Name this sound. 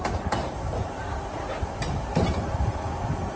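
knocking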